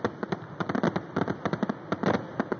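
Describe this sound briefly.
Aerial fireworks going off in a rapid barrage.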